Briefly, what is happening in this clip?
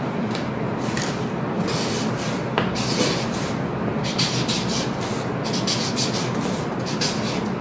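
Marker writing on paper: many short, irregular scratchy strokes one after another as letters are drawn.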